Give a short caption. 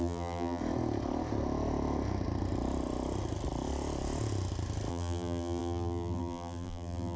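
Dirt bike engine running continuously under changing throttle while riding a rough trail, its pitch rising and falling.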